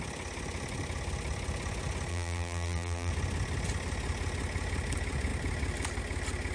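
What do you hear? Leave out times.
Ford 4610 tractor engine running steadily.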